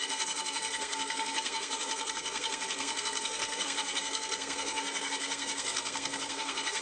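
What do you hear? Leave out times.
Delta 16/42 wood lathe running while the Ringmaster's cutter cuts a ring from the spinning glued-up wood disc.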